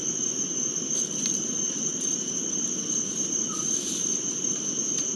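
Chorus of night insects trilling steadily at a high pitch, with a second, lower steady trill beneath it.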